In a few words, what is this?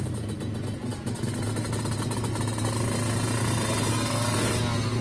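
motorcycle engine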